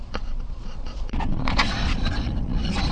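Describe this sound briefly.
Scraping and rubbing noise close to the microphone from a body-mounted camera against clothing while walking.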